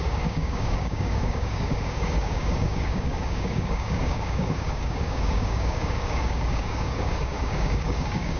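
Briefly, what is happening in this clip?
Express train running at speed, heard inside a passenger coach with its windows open: a steady rumble of the wheels on the track.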